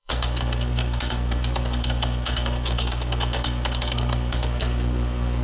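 Typing on a computer keyboard: irregular key clicks over a steady electrical hum. The sound starts just after the beginning and cuts off suddenly near the end.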